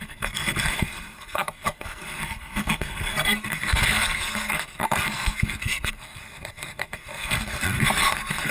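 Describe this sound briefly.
Irregular rustling and scraping right on the microphone of a camera carried while walking, with scattered clicks.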